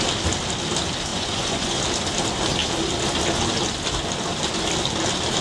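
Steady rain falling on a garden, with many separate drop hits among the even hiss.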